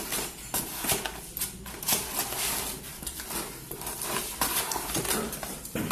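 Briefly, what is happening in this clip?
Wet cement mix being stirred and worked by hand in a plastic bucket: faint, irregular scrapes, squelches and small knocks against the bucket.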